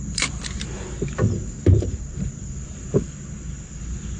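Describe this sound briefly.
Small boat with fishing gear aboard: scattered knocks and taps of rods and gear against the hull.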